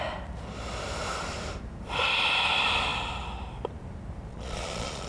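A woman's single heavy breath, lasting about a second and a half from about two seconds in, as she catches her breath after fast cardio yoga work.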